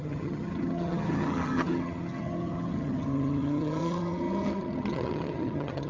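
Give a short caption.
Several supercars accelerating hard one after another, among them a Porsche 911 and an Audi R8. Each engine climbs steeply in pitch, drops briefly at an upshift and climbs again.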